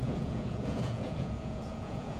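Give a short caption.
Cabin interior of a Kawasaki Heavy Industries C151 metro train running at speed: a steady rumble of wheels on rail with a continuous motor hum and faint higher whining tones.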